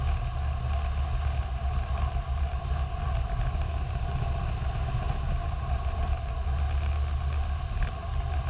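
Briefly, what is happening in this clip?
Wind buffeting a helmet- or bike-mounted GoPro's microphone as a road bicycle descends at speed, heard as a steady, loud low rumble with a hiss of rushing air over it.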